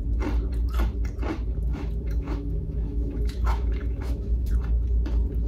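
Close-up chewing of a crunchy snack, with irregular crisp crunches as the bite is broken down.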